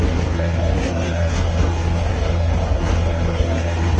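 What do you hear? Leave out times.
Tractor engine running steadily under load, heard loud and close from the tractor itself as it tows a trailer: a constant low hum with a dense rattly noise on top.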